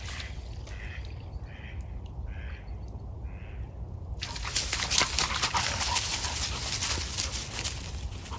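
A duck quacking four times at an even pace, the calls a little under a second apart. From about halfway through, a steady rustling hiss follows.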